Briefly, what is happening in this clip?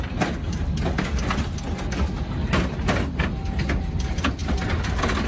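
Low, steady rumble of a mini truck's engine running, with scattered clicks and knocks over it.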